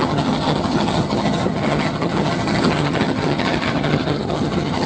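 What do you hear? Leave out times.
Steam-hauled passenger train running along the line, heard from a carriage window: a steady rumble and rattle of the coach wheels on the rails, mixed with wind rushing over the microphone.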